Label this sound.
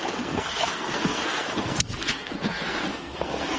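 wading footsteps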